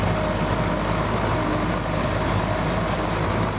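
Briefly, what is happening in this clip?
Belarus MTZ-82 tractor's four-cylinder diesel engine running steadily under load while ploughing.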